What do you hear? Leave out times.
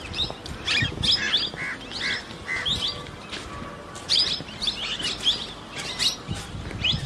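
Small birds chirping and twittering throughout, many short, quick high calls overlapping one another.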